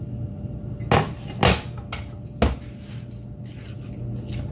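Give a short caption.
Red silicone spatula and white dish clattering against a nonstick pan as marinated chicken drumsticks are tipped in.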